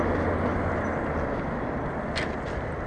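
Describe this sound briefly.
Steady wind rush on the camera microphone from riding a bicycle along a road, mixed with road and traffic noise.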